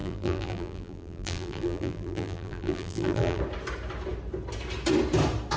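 Scattered knocks and clunks of things being handled in a small room, with a few louder thumps in the second half.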